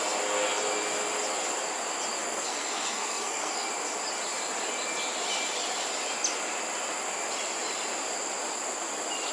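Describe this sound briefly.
Steady high-pitched insect drone over an even wash of background noise, with scattered short chirps throughout.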